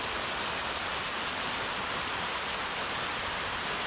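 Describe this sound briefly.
Shallow mountain stream rushing and splashing over stones: a steady, even rush of water.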